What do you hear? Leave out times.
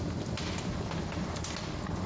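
Wood fire burning in a fireplace: a steady low rumble with irregular sharp crackles and pops.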